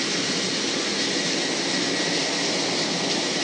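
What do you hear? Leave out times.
Maize hammer mill running: a steady, loud machine noise that slowly grows louder.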